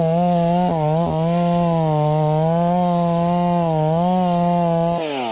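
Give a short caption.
Two-stroke chainsaw running hard as it cuts into a tree trunk. The engine note dips and recovers several times as the chain bites into the wood and is eased back.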